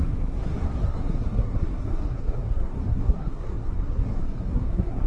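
Motorcycle being ridden at road speed: wind rushing over the microphone, with the engine and road noise underneath as a steady low rumble.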